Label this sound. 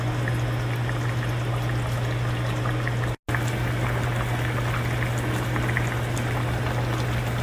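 simmering pot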